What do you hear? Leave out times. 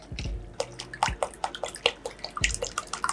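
A spatula scraping and tapping around a pot as dry flour, starch and sugar are stirred together, in a run of short strokes.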